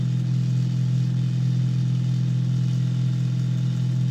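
Steady, unchanging low mechanical hum with a hiss above it, like a small motor or fan running.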